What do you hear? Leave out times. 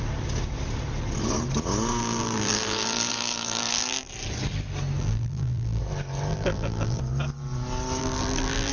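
Car engine heard from inside the cabin during a hard autocross run, its note repeatedly climbing as it revs up and dropping away through the gear changes, with a couple of brief breaks in the sound.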